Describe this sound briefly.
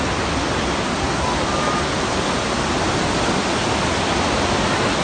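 Surf breaking on a sandy beach.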